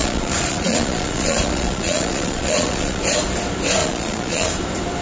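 Hand saw cutting a wooden slat, in even back-and-forth strokes a little under two a second.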